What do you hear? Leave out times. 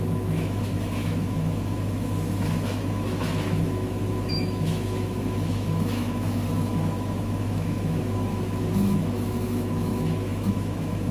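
Electrolyte analyzer running a measurement cycle: a steady mechanical hum with a regular pulsing beat, typical of its pump drawing the sample through the electrodes.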